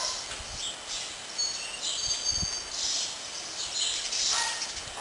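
Outdoor ambience: a steady hiss with a few short, high-pitched bird chirps about one and a half seconds in.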